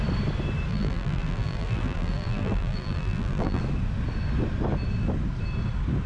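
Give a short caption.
Steady low rumble of a motorbike ride through city traffic.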